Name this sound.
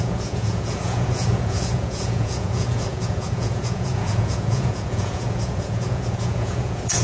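pencil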